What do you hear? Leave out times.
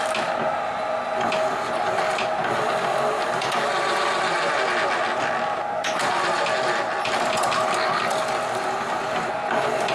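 GoVideo DVR4000 DVD-VCR's VHS tape mechanism running.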